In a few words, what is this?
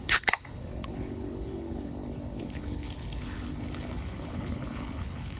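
soda can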